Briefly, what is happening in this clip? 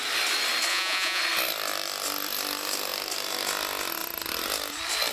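Electric demolition hammer (GEKO 1050 W, 16.5 J) with a pointed chisel chiselling into reinforced concrete. It runs steadily.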